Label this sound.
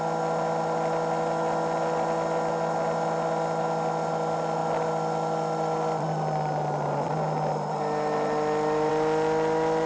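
motorcycle engine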